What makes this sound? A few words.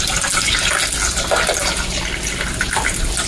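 pouring water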